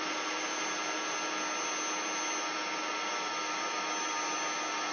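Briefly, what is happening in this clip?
Built-in electric air pump of an EZ Bed self-inflating air bed running steadily as it inflates the mattress.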